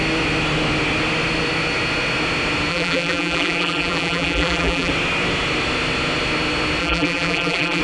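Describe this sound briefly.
SYMA X5HC-1 quadcopter's motors and propellers, heard close up through its onboard camera microphone: a loud, steady whine of several pitches that waver up and down slightly as the motor speeds change.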